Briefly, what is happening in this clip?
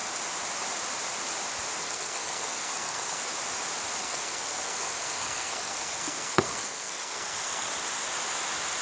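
Steady rain falling on leaves and flooded ground.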